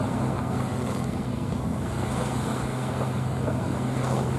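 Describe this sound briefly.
A boat's engine running at a steady drone, with wind buffeting the microphone and a wash of water.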